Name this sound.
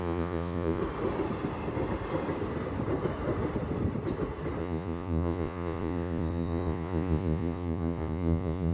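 train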